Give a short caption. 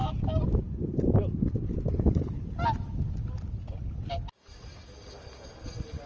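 Whooper swans calling at close range: a run of repeated honking calls over wind rumbling on the microphone.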